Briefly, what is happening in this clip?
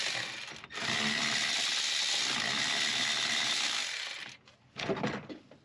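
A power tool running in two long stretches.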